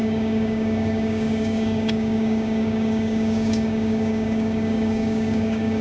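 Steady hum of the plastic egg-crate moulding machinery, running with a constant low tone and its overtones. A few light clicks from the stacked plastic crates being handled.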